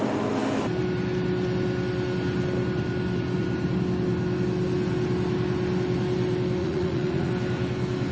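Heavy multi-axle transporter carrying a Delta IV booster stage, its engine running with a steady low drone and an even hum. The sound shifts abruptly about a second in to a similar steady engine drone with a clear hum tone.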